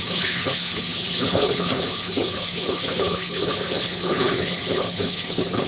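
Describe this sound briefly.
Spice paste frying in oil in an aluminium pot, sizzling steadily, while a wooden spoon stirs and scrapes it against the pan in small irregular strokes.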